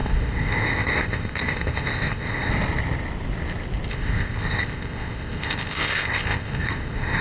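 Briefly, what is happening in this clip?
Scattered clicks, knocks and scraping from rod, reel and handling as a bass is reeled in and lifted into a bass boat.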